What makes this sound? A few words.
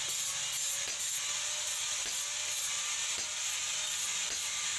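hammer and chisel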